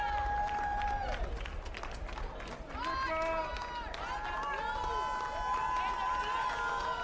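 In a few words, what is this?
singing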